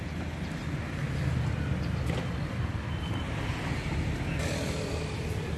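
Steady rumble of road traffic on a busy street, with no single vehicle standing out.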